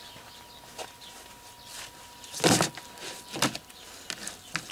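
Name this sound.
grill crank mechanism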